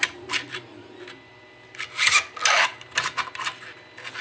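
3D-printed plastic blade segments scraping and clicking against the printed guard as the folding blade is pushed through it into the handle: a few light clicks, then several short rasping scrapes near the middle.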